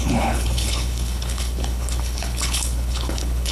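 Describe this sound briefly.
A man chewing and biting a meal of lechon and rice close to the microphone: wet mouth sounds with irregular sharp crunches and clicks, over a steady low hum.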